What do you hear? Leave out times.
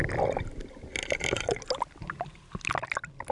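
Scuba regulator breathing underwater: irregular bursts of exhaled bubbles gurgling and rumbling past the camera, with sharp clicks in between.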